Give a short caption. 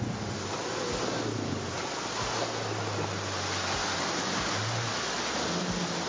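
Bass boat's outboard motor running at speed, with rushing water from the wake and wind on the microphone; the engine tone steps to a new pitch a few times.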